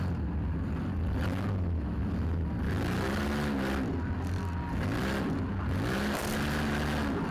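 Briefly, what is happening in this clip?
Demolition-derby van's engine running, heard from inside the cab.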